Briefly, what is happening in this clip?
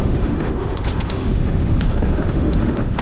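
Mountain bike riding fast down a dirt forest trail: tyres rumbling over the ground and wind buffeting the camera microphone, with frequent rattles and knocks as the bike goes over bumps.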